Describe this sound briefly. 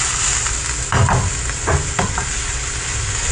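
Marinated chicken pieces sizzling in oil in a frying pan, slowly getting quieter, while being stir-fried with two wooden spatulas. Scattered knocks of the spatulas against the pan.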